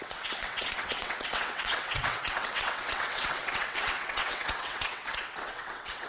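Audience applauding: a dense patter of many hands clapping that starts at once, holds steady for several seconds and then dies away near the end.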